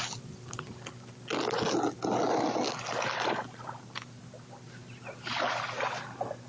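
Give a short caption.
Phone microphone handling noise: irregular crackling, rubbing and scraping with scattered sharp clicks as the phone is shifted about on the rocks, in several short spells with quieter gaps between, over a faint steady hum.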